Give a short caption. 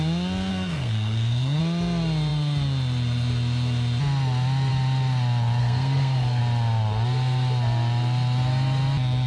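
Stihl MS 291 two-stroke chainsaw running at high speed in an Alaskan chainsaw mill, ripping lengthwise through a log.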